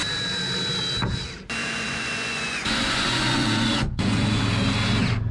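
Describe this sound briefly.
DeWalt 20V cordless drill driving screws into wood in a run of separate bursts, its motor whine rising and sagging under load. The sound cuts out abruptly several times.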